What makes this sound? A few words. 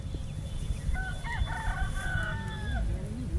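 rooster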